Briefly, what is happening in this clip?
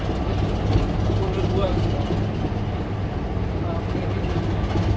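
Class 25 diesel locomotive D7612's Sulzer engine idling steadily at the station, a continuous low hum.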